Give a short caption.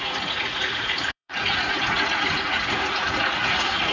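Tofu deep-frying in hot oil in an electric nonstick pan: steady sizzling and bubbling, with a couple of knocks from the tongs turning the pieces.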